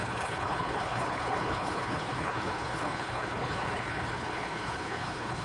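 Steady mechanical drone with a faint hum in it, unchanging throughout.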